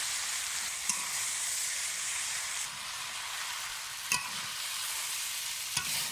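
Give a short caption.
Noodles with egg and vegetables sizzling in a large metal wok as a metal spatula stirs and scrapes them.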